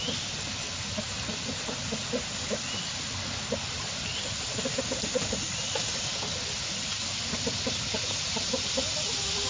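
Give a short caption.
Chickens clucking here and there over a steady high hiss, with a few sharp clicks.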